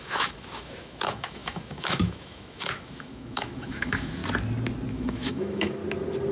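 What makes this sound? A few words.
slime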